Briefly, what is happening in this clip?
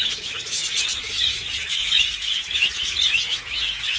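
A large flock of budgerigars chattering all at once.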